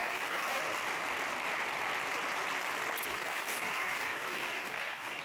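A large theatre audience applauding, the clapping fading out near the end.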